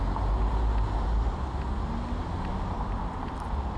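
Street traffic noise with a steady low rumble.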